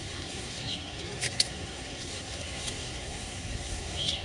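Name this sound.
bird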